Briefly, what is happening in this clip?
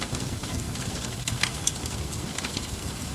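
Wood fire crackling, with sharp pops at irregular intervals over a steady low roar.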